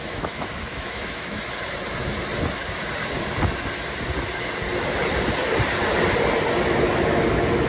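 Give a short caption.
A train running, its rumble and rail noise building steadily louder.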